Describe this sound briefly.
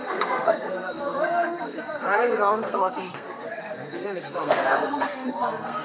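A group of people talking at once in continuous, overlapping chatter, with no single voice standing out.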